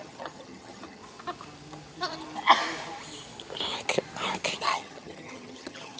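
Monkeys calling: a burst of high squealing calls about two and a half seconds in, then a few shorter calls around four to five seconds.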